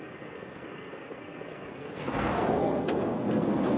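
A Rivian electric truck's tyres spinning and throwing snow and slush as it pulls. The loud rushing starts about two seconds in, after a steadier, quieter noise, and a few sharp ticks sound through it.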